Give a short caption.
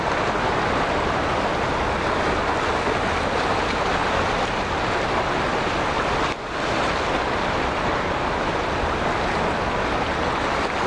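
Steady rush of wind and sea waves at the shoreline, with wind rumbling on the microphone.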